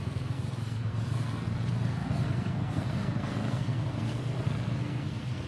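Pressure washer running steadily: a low motor drone under the hiss of the high-pressure water jet.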